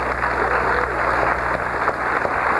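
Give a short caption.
Audience applauding, a steady crackle of many hands clapping.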